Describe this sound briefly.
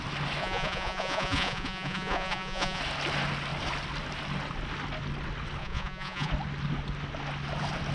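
Water rushing and splashing along a sailboat's hull while under way, with frequent short splashes, wind rumbling on the microphone, and a steady low hum underneath.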